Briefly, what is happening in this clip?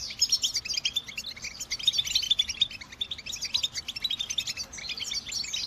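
Several European goldfinches twittering together: a dense, unbroken stream of quick, overlapping high chirps. This is the goldfinch chatter that keepers play to set a caged goldfinch singing.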